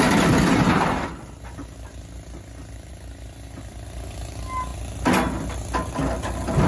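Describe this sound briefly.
Tata Hitachi Zaxis 120 excavator's diesel engine running while its bucket shoves a large boulder onto a steel tipper-truck body, with repeated scrapes and knocks of rock on metal.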